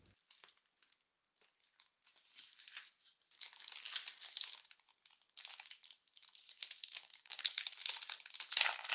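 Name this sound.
plastic wrap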